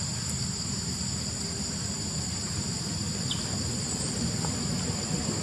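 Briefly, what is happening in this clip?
Steady high-pitched chorus of insects, crickets or cicadas, over a low background rumble.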